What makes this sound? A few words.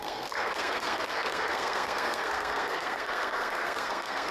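applause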